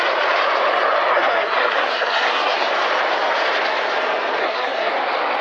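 Jet noise of two Red Arrows BAE Hawk T1 jets, each with a single Rolls-Royce Adour turbofan, passing low in opposite directions: a steady rushing sound that slowly fades.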